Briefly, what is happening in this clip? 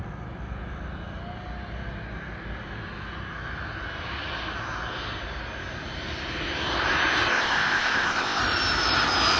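Boeing 737-200's Pratt & Whitney JT8D low-bypass turbofan engines in a loud, very close overhead pass.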